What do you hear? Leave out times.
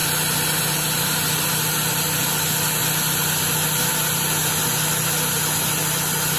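Five-flute solid carbide end mill spinning at 1700 rpm, cutting a square-corner notch in a metal part on a mill under coolant spray. A steady cutting noise with an even hum.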